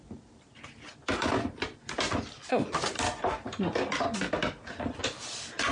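Irregular clicks, knocks and plastic clatter of a die-cutting and embossing machine and its plates being handled and set in place, starting about a second in after a quiet moment.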